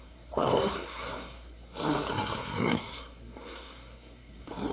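A man imitating snoring into a close microphone: three snores a second or two apart, with quiet breathing between.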